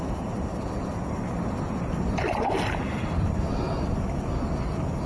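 Steady water and wind noise around a kayak on open water, with one brief louder sound about two and a half seconds in.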